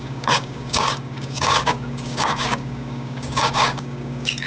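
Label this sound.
food preparation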